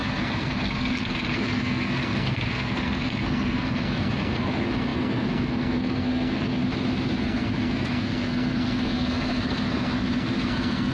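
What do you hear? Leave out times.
Heavy rain on a vehicle with its engine running, heard from inside the cabin while driving through floodwater.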